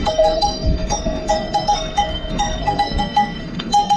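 Small metal bells clinking over and over in quick, uneven clusters of strikes, two bells of slightly different pitch ringing together.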